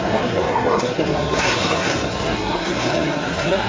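Indistinct babble of many people's voices talking at once in a large indoor hall, steady and without any one clear voice, over a low room hum.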